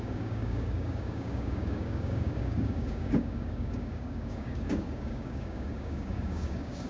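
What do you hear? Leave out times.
Interior of a moving city bus: a steady low engine drone and road rumble.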